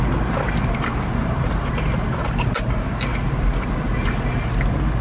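Noodles being eaten with chopsticks inside a car: faint mouth and chopstick clicks over the car's steady low cabin hum, with one sharp click a little under three seconds in.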